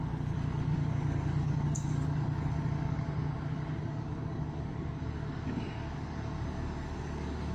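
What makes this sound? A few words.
truck engine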